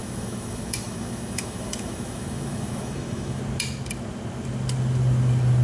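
A steel lock pick clicking against the pins of a 6-pin Schlage large-format interchangeable core, tensioned in a vise: about six sharp metallic clicks at irregular intervals as the pins are worked toward setting. A low hum swells louder near the end.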